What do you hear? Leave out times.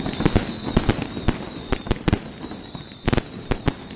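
Fireworks display.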